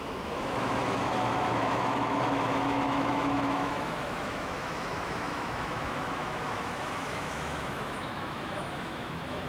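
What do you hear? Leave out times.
City road traffic noise, a steady hum.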